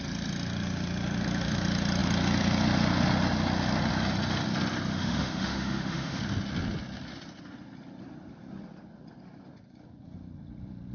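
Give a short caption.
Small 125cc engine of a mini Jeep-style kids' vehicle running as it is driven around.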